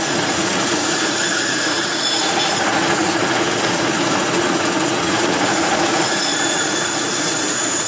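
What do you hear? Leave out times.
Bandsaw running with a steady motor hum while its blade cuts through a wooden block.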